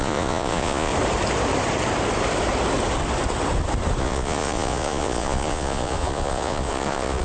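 Sea surf washing and breaking against shore rocks, with steady wind buffeting the microphone.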